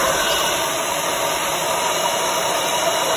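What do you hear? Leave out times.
Handheld blow dryer with a narrow concentrator nozzle running on high, a steady rushing of air with a faint motor whine.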